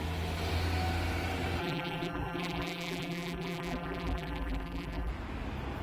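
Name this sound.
road traffic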